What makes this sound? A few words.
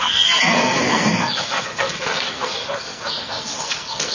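horse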